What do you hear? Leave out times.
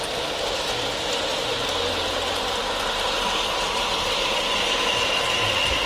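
A long large-scale garden railway train running along the track: an electric motor whine with wheels rumbling on the rails, swelling as the train comes close and passes.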